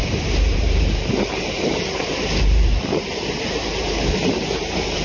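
Wind buffeting the microphone in uneven gusts, over a steady rush of wind and water from a boat under way.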